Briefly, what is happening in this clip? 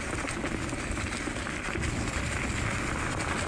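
Diggler DSK kick scooter rolling along a trail, its tyres running over leaf litter and crusty leftover snow. A steady rushing, crunching noise with no pauses.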